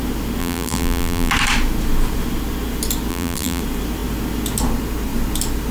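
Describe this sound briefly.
Scattered computer keystrokes and clicks, single taps and quick pairs with pauses between.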